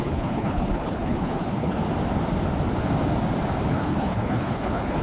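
Steady wash of surf on a beach, with wind buffeting the microphone.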